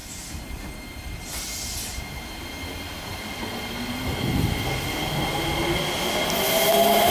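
JR 205 series 5000-subseries electric train pulling away from the platform: its VVVF inverter traction motors give steady high tones, then tones that rise in pitch from about five and a half seconds in as it picks up speed, over a low running rumble that grows steadily louder. A short hiss about one and a half seconds in.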